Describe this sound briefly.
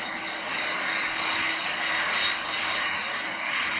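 Airbus A310-304's twin General Electric CF6-80C2 turbofan engines running at low taxi thrust as the airliner rolls slowly and turns.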